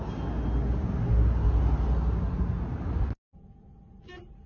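Loud city street traffic noise with a low rumble. It cuts off abruptly about three seconds in, giving way to a much quieter passage with a faint steady tone and a brief sound near the end.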